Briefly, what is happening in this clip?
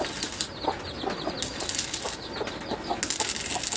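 Angle grinder with a flap disc grinding a steel leaf-spring axe head.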